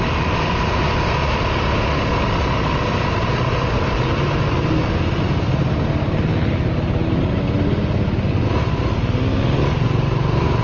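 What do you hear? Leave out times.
Single-cylinder four-stroke dirt bike engine running close up while riding.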